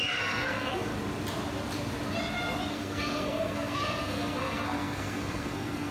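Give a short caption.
High-pitched voices chattering and calling out.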